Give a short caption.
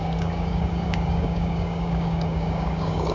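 Steady low hum with a few faint clicks as a drinking glass and a cup are handled.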